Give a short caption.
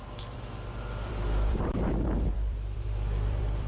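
Heat pump outdoor units running in heating mode, with the steady low hum of the compressor and condenser fan.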